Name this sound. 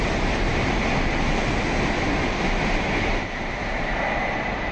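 high-speed train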